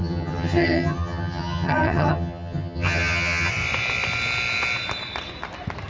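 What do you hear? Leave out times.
Basketball game in a gym: the ball bouncing, players and spectators shouting, and sneakers squeaking on the hardwood.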